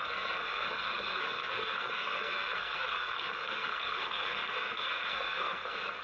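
A steady hiss, with no distinct sounds standing out from it.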